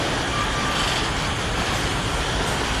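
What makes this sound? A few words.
freight train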